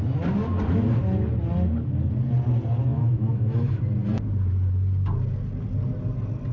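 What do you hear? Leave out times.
Banger racing car's engine running and revving, heard from inside the stripped cabin.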